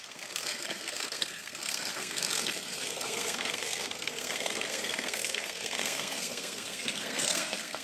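Plastic toy dump trucks rattling and clattering as they are towed over a dirt road, a steady rolling noise of wheels and loose plastic on the ground.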